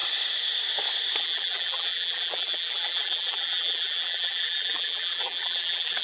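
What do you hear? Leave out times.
Steady, high-pitched drone of an insect chorus, holding one constant pitch throughout, with faint scattered clicks over it.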